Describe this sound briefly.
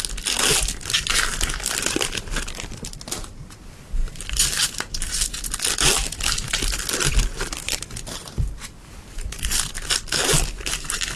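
Trading cards and their packaging being handled by gloved hands.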